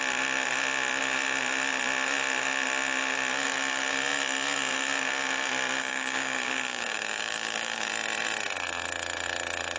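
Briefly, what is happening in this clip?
Model airplane glow engine with propeller running at high speed on a counterfeit OS #8 glow plug.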